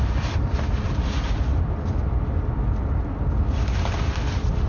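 Rustling and crinkling of a reflective windshield sunshade being folded up by hand, mostly in the first two seconds and again about four seconds in, over a steady low rumble inside the car.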